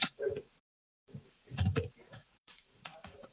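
Typing on a computer keyboard: faint, irregular keystroke clicks, with a short break about half a second in.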